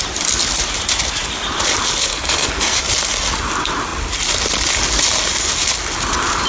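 A cat mewing softly three times, each mew short and about two seconds apart, over scattered faint clicks and snaps of twigs and snow underfoot.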